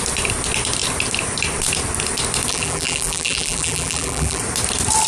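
Black mustard seeds and fenugreek seeds spluttering in hot sesame oil in an aluminium kadai: irregular sharp pops and crackles over a low steady sizzle, the seeds bursting in the oil as a tempering is fried.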